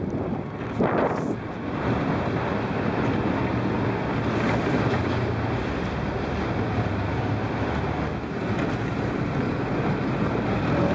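Off-road buggy's engine running at speed, with heavy wind buffeting the microphone.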